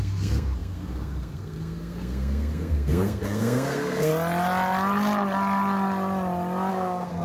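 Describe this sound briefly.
A small 4x4 off-roader's engine revving hard as it pushes through deep mud.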